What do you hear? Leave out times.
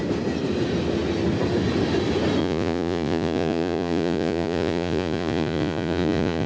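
A long freight train passing at speed: steel wheels rolling and clattering over the rail joints in a steady, continuous rumble, with faint high ringing from the wheels that comes and goes.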